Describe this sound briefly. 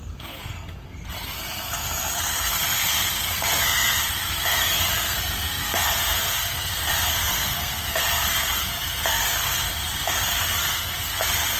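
Cordless drill spinning a valve against its seat to lap it in on the Mitsubishi Satoh S370 tractor's cylinder head.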